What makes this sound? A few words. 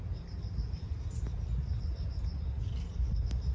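cat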